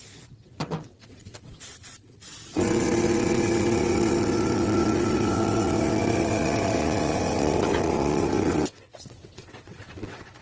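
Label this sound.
machine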